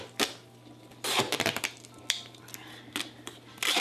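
Duct tape being pulled off the roll and wound around a person's wrists: short crackling rips, a cluster of them about one and a half seconds in and another near the end.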